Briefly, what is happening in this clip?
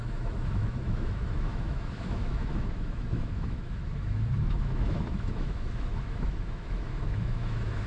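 Rushing stream water as an SUV wades through the crossing.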